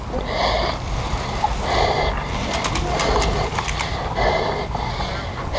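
Heavy, quick breathing close to the microphone, one breath about every second and a bit, with a few faint sharp clicks in between.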